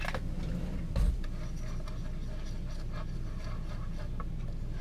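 Beer batter being stirred in a bowl: soft scraping and light tapping of the utensil, with one sharp knock about a second in. A steady low hum runs underneath.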